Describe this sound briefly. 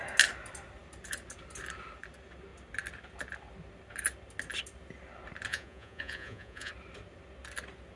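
Small, irregular clicks and taps of steel tweezers handling tiny lock pins and setting them into a pinning tray.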